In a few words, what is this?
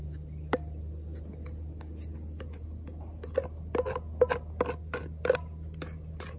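dough scraper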